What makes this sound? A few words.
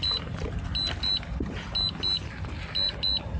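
remote controller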